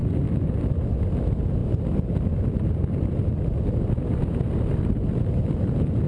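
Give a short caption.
Wind rushing over the microphone of a camera mounted on a hang glider's wing in flight: a steady low rumble.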